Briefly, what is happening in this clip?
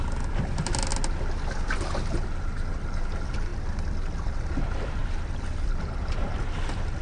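Yamaha 115 outboard running at trolling speed as the boat moves, a steady low drone with wind on the microphone and water noise. A few sharp clicks and knocks stand out.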